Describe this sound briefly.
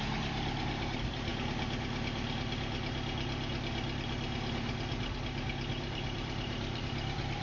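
UAZ-3153's UMZ-417 four-cylinder petrol engine idling steadily, still warming up after a cold start.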